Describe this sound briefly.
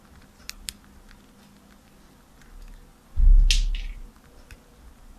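Cockatiel beak nibbling and cracking seeds from a seed treat held in the fingers: faint, scattered small clicks and crunches.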